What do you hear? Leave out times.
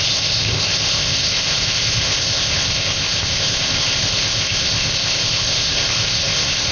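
Chicken pieces frying in oil in a stainless steel stockpot: a steady sizzle with occasional sharp clicks.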